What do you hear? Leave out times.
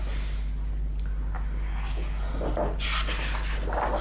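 Pages and cover of a large-format colouring book being opened, turned and slid by hand: paper rustling in several short sweeps, with a few sharper taps, over a steady low electrical hum.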